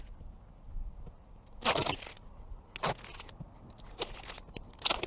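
Protective film being peeled off a new aluminium window frame: a few short tearing rasps.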